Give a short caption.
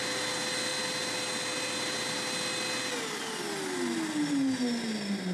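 Trim router and dust-collection vacuum switched on together through an automatic vacuum switch. The router spins up to a high steady whine, and the vacuum motor comes up to speed a moment later. Both run steadily.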